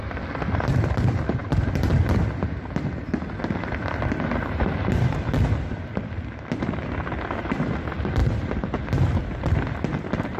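Fireworks display at full barrage: many aerial shells bursting at once, deep booms overlapping with sharp cracks and crackling pops, with no pause.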